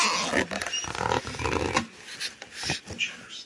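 A dog vocalizing close to the microphone, loudest in the first two seconds and then fading, with a few sharp knocks.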